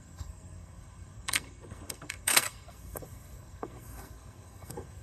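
Handling noise from a shotgun and shooting gear: a few sharp clicks and knocks, the loudest about two seconds in, as ear muffs go on and the gun is picked up from the bench.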